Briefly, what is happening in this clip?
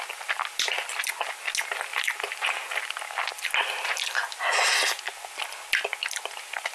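Close-miked eating of spicy cockle bibimbap: wet, crackly chewing with many small mouth clicks, and a plastic spoon scraping and scooping rice in a ceramic bowl.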